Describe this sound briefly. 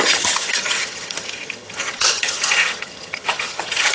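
Clear plastic blister packaging crinkling and crackling in several bursts as it is handled and pulled apart, with a few sharp plastic clicks.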